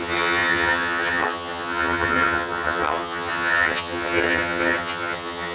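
Sniffing close to the microphone in three rushes, each about a second long, with short gaps between them. A few light clicks run through it, the sharpest about halfway.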